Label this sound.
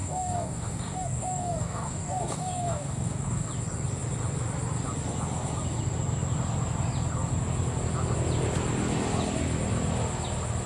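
dove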